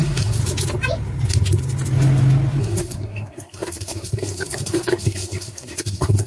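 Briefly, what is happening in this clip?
Stone pestle grinding and crushing whole coriander seeds and fresh spice roots against a stone mortar, in repeated short gritty scrapes and crunches.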